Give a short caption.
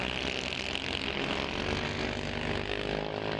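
Several racing quad bikes (ATVs) running hard on a dirt track, one passing close, their engine notes rising and falling as they rev and back off.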